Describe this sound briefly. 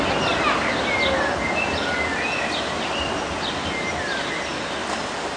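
Small birds singing and calling in short chirps throughout.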